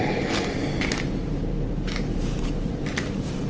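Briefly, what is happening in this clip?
Neapolitan playing cards being laid out on a cloth-covered table.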